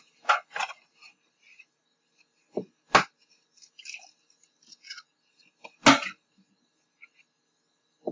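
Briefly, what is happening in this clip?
Eggs being cracked on the rim of a stainless steel mixing bowl.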